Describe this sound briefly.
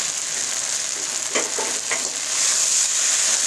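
Cabbage, potatoes and fried fish-head pieces sizzling in a hot metal wok, with a few light scrapes of a metal spatula.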